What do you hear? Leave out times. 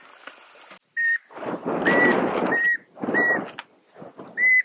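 A long run of loud, short duck quacks in quick groups of three to six.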